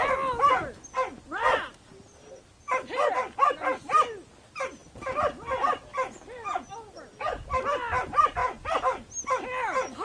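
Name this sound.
dog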